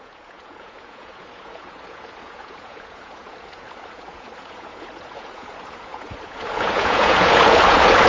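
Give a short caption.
Running, splashing water of pool water features: a spa spilling over into the pool and a raised waterfall.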